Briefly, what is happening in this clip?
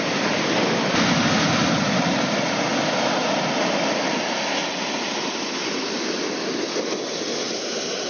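Large ocean surf breaking and washing in, a steady rush of water.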